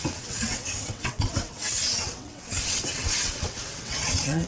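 Cardboard shipping box being handled and opened: the cardboard scrapes and rustles in bursts, with two sharp knocks a little under one and a half seconds in.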